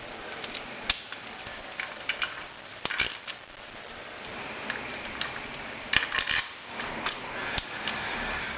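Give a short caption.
Scattered metal clicks and clinks of a ratchet with a 5mm hex bit loosening the bolts of a motorcycle engine's cam cover, with the loosened bolts handled by hand. There are a few short runs of quick clicking.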